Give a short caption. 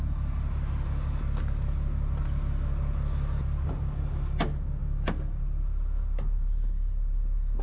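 Diesel truck engine idling steadily.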